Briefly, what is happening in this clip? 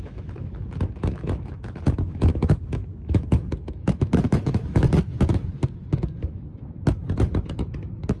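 Aerial fireworks shells bursting in rapid succession, a dense, continuous barrage of bangs and crackling.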